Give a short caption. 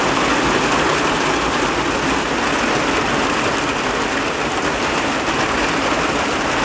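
Steady rain falling outdoors: an even, unbroken hiss with no pauses.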